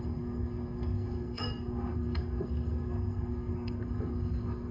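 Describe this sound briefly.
Metal spoon clinking against a ceramic bowl during eating.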